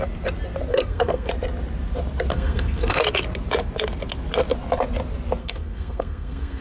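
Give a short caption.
A kitten and an adult cat eating raw minced meat from foam trays.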